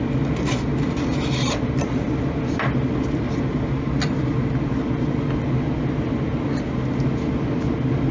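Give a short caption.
Steady hum of a homemade laminar flow hood's fan, with light crinkles and clicks of parafilm being pulled from its box and stretched around a plastic petri dish.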